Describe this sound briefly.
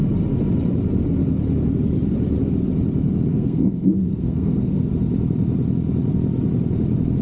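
Kawasaki Z900 SE's inline-four engine running steadily while riding, under an even rush of road noise.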